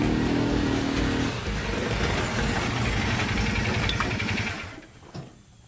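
Side-by-side UTV engine running as it drives up, then dying away about four and a half seconds in, followed by a single click.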